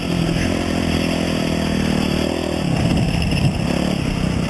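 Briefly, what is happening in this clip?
Off-road vehicle engine revving up and down repeatedly as it is ridden over a sandy desert trail.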